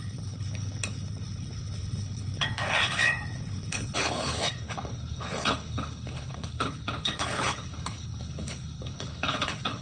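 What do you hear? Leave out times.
Metal spoon clinking and scraping against a metal cooking pot as chicken in broth is stirred and ladled, in scattered irregular knocks.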